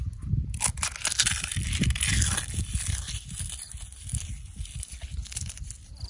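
Dry eggshells being crushed between fingers and sprinkled onto soil: a crisp crackling, thickest about a half to two and a half seconds in and thinning to scattered crackles after, over a steady low rumble.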